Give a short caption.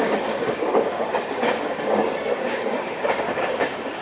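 Ekta Nagar Express coach wheels rattling and clattering over rail joints and points as the train pulls out through the station yard, with a high squeal from the wheels now and then.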